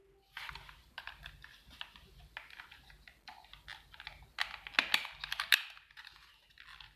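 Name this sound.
cordless drill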